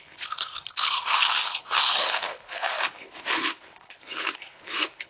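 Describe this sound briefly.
A person eating close to the microphone.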